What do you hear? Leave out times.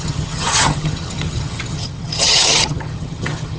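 Zucchini being shaved into thin lengthwise strips with a wide stainless-steel hand slicer.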